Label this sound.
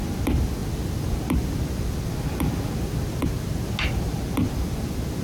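stylus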